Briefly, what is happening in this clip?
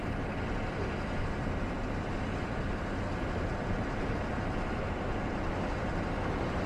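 Steady street noise dominated by a motor vehicle's engine idling.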